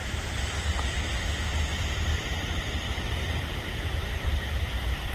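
Wind buffeting the microphone: an uneven low rumble under a steady even hiss, with no distinct events.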